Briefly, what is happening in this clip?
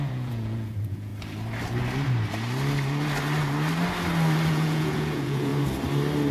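Small SUV's engine revving hard through deep mud, its pitch rising and falling again and again.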